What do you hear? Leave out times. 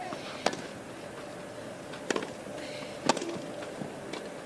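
Tennis ball struck by racquets during a rally on a grass court.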